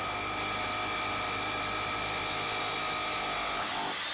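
Titan TTB653 SDS rotary hammer drill hammer-drilling a quarter-inch masonry bit into hard precast concrete lintel, with a steady motor whine. It cuts off a little under four seconds in as the trigger is released.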